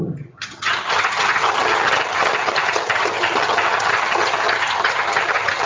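Audience applauding, starting about half a second in and going on steadily.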